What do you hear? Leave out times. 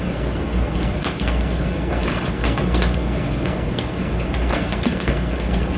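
A utility knife's blade picking and scraping at thick vacuum-pack plastic wrap, giving faint, irregular clicks and crackles.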